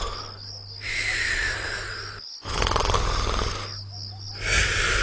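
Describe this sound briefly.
Snoring.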